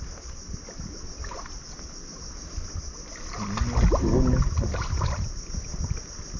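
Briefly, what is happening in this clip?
Steady high-pitched chorus of insects, with small irregular water sounds and knocks of something moving in shallow water.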